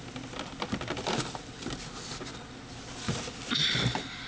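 Rummaging in a cardboard shipping box among boxed items: light taps, clicks and rustles of cardboard and packaging. Near the end a louder scraping rustle as a small box is pulled out.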